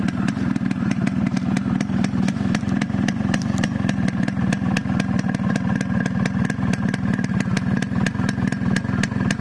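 Yamaha RX100's two-stroke single-cylinder engine idling steadily, its exhaust crackling with sharp irregular pops several times a second.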